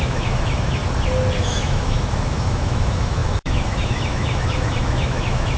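Outdoor ambience: steady low background noise with two runs of faint, rapid high chirps at about five a second. There is a brief dropout about three and a half seconds in.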